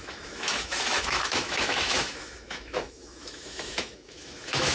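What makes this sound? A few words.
footsteps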